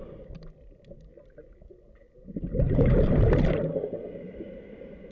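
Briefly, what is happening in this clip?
Scuba diver breathing through a regulator underwater.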